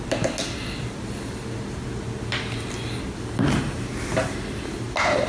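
Plastic supplement tub and scoop being handled: a few faint plastic clicks, then one sharp knock about three and a half seconds in as the tub is set down on the granite countertop, and a short rustle near the end.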